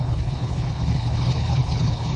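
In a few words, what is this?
car engine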